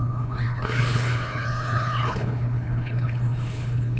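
A faint, high-pitched, drawn-out meow-like cry, about two seconds long, rising at the start and falling away at the end, over a low steady hum.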